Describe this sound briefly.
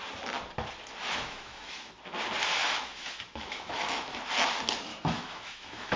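Polystyrene packing and cardboard scraping and rubbing as a packed oven is slid out of its carton: a run of short scuffs and knocks.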